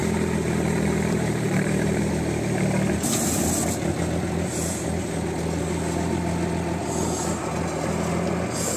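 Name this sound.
truck engine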